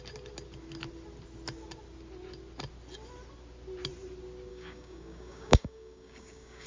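Small metal clicks and ticks of steel pistol slide parts being handled and fitted by hand, with one sharp, much louder metal click about five and a half seconds in.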